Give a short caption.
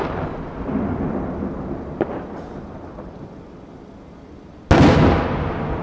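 Fireworks going off.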